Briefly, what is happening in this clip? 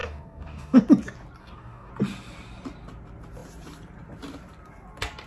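Nose and mouth sounds of people reacting while eating.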